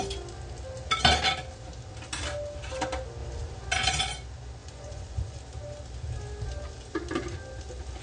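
Cauliflower and vegetables sizzling in a covered frying pan, with several sudden louder bursts of sizzling over a steady low hiss.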